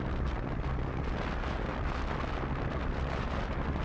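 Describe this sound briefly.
Wind rushing over the microphone on a moving motorcycle: a loud, steady rush with a deep rumble, unbroken throughout.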